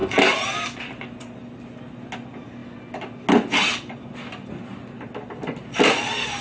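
Cordless drill/driver running in three short bursts about three seconds apart, backing screws out of the subwoofer enclosure's mounting brackets so they can be swapped.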